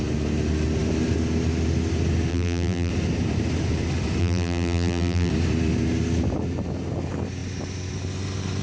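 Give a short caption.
Motorcycle engine running while riding, its pitch rising and falling with the throttle.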